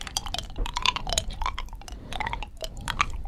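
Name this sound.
crinkling material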